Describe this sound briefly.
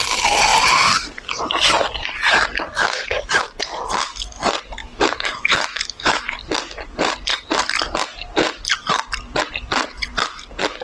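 Close-miked eating of a hard, crunchy treat: a dense run of crackling crunches from chewing.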